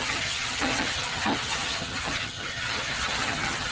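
Water poured from a bucket into a sump pit, a steady splashing pour, with a thump near the end.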